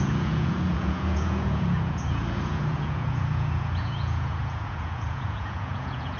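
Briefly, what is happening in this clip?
Outdoor ambience.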